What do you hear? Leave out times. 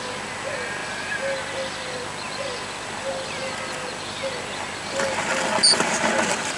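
Steady hiss from the microphone inside a swift nestbox.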